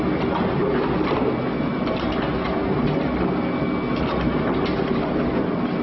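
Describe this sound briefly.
Industrial twin-shaft shredder running, its rotating cutter discs grinding and crunching through meat. A steady mechanical hum runs under irregular sharp cracks.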